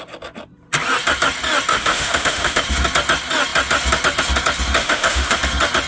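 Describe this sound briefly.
2007 Toyota Corolla's four-cylinder engine running with a heavy, fast, rhythmic rod knock, a sign of a failed connecting-rod bearing.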